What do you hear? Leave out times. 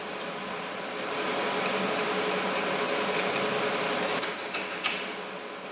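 Stick welder arc crackling steadily as a nut is filled with weld onto the stub of a broken bolt.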